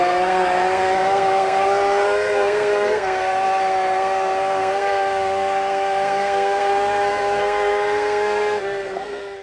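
An engine held at high revs, one steady buzzing note with a brief dip about three seconds in, cutting off suddenly near the end.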